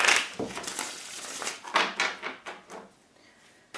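A deck of tarot cards being shuffled and handled: a second of dense card rustling, then a few short taps and clicks, the last as the cards are set down.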